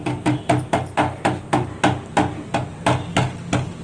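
Wooden spatula patting down a chapathi cooking on a tawa: quick, even wooden taps, about four a second.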